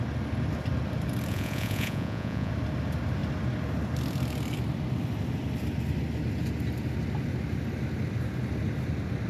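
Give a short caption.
Tractor diesel engines running close by, a steady low rumble.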